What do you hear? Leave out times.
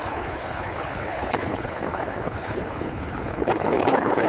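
Steady road and wind noise of a car driving on a highway.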